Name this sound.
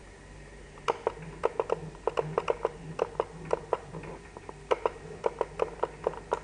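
robot arm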